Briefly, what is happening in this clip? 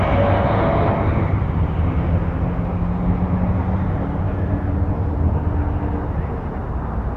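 Road traffic: cars and trucks driving past, with a low engine hum over tyre noise.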